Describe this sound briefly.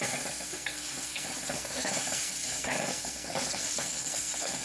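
Carrots and onions sizzling in a wok, stirred with a wooden spatula that scrapes and knocks against the pan now and then.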